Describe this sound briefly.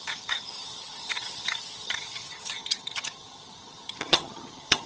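Aerosol spray-paint can: the mixing ball clicking and rattling as the can is handled and shaken, and several short hisses of paint spray.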